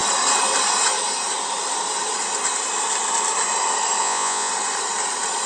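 Cordless handheld vacuum cleaner switched on and running steadily while its nozzle cleans ash and debris out of a brick fireplace's firebox.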